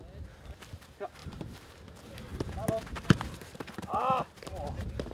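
Footballers running on grass and touching a football, with a string of soft thuds and one sharp, loud kick of the ball about three seconds in. Short shouts from players come just before and about a second after the kick.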